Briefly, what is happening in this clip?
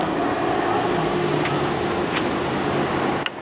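A vehicle running with a steady hum over a traffic-like rumble.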